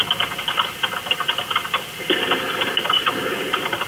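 Computer keyboard typing heard over a telephone line: rapid, irregular key clicks that sound thin and muffled through the phone.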